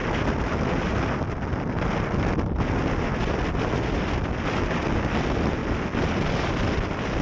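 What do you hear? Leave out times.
Strong storm wind blowing hard across the microphone, loud and steady with swells of gusts, over the rush of waves breaking along a sailboat's hull.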